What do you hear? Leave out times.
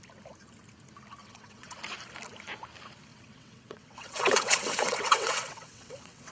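A hooked largemouth bass thrashing and splashing at the surface.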